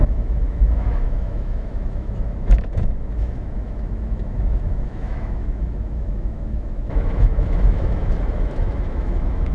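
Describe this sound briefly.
In-cabin driving noise of a 2002 BMW E39 520i, a straight-six with a five-speed manual, under way: steady heavy engine and road rumble.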